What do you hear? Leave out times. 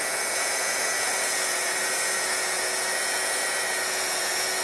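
TICHOP TPS-140BL-B cordless plunge saw running at full speed and cutting through 30 mm MDF along its guide rail: a steady whine held at one pitch over the noise of the blade in the board.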